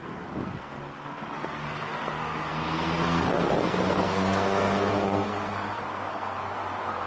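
Vauxhall Astra coupe with a turbocharged four-cylinder engine and a full 2.5-inch turbo-back exhaust driving past at moderate road speed. The engine and exhaust grow louder as the car approaches, are loudest as it passes about three and a half seconds in, and then fade slightly as it pulls away.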